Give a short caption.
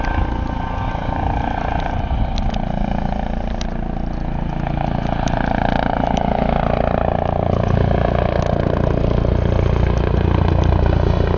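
Eurocopter EC135 rescue helicopter coming in to land.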